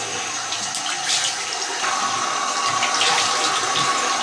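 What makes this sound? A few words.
water tap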